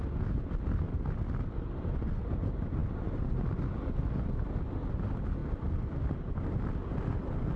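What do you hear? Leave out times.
Loud, steady wind buffeting on the microphone of a scooter rider at road speed, with the scooter's engine and road noise underneath.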